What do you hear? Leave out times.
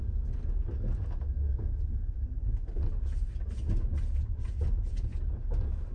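Railway carriage noise.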